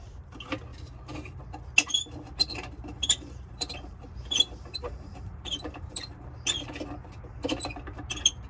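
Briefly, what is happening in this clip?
Rusted metal air cleaner on a 1957 Plymouth being worked loose by hand and lifted off the carburettor.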